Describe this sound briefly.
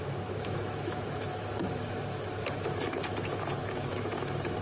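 Small irregular clicks and taps of a hand tool working out the door panel's 10 mm bolts in the door trim.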